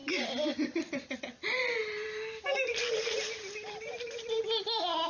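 Baby laughing in a string of long, high-pitched peals with short breaks between them.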